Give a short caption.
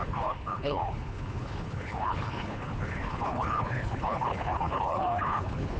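Indistinct voices of people talking over a steady low rumble of idling vehicles and road traffic.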